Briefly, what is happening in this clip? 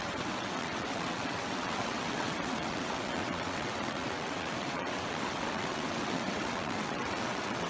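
River rapids.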